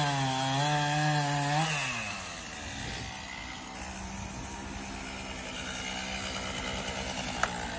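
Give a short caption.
Chainsaw cutting through the limbs of a felled tree.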